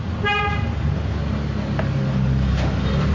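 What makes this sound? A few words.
vehicle horn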